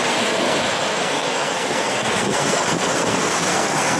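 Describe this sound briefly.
Surf washing onto a beach: a steady wash of waves.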